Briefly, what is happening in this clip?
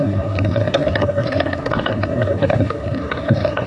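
Bicycle rolling over a rough dirt trail.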